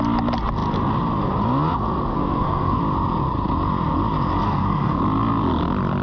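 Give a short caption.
Motocross dirt bike engine revving hard and dropping back again and again as the bike accelerates and slows around the track, over a constant rush of noise.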